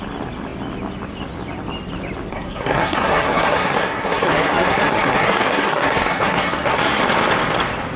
On the Penthouse platform, Neighbor's voice, Birdsong sound, Chicken sounds, The sound of firecrackers, Pumping motor sound, Motorcycle sound, Zoom H6 M/S
Shuilin Township, 雲151鄉道, 1 February 2014, ~08:00